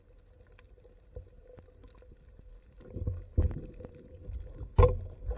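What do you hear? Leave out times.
Muffled underwater sound picked up by a submerged camera: a steady hum.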